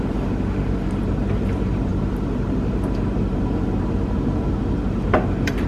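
Steady low hum in the background, with three light clinks a little past five seconds in as a wooden spoon and a plate knock against a nonstick skillet.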